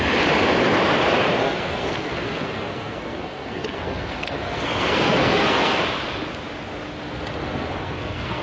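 Small waves breaking and washing up onto the beach, swelling three times about four to five seconds apart over a steady rush of sea.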